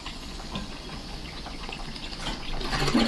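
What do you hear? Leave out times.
Glass bong bubbling as a hit is drawn through it.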